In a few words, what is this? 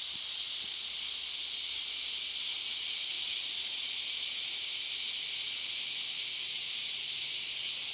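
cicada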